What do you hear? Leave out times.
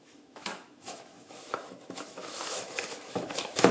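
Handling noise from a Louis Vuitton Neverfull Pochette as it is opened out and turned over in the hands: irregular rustles and soft knocks.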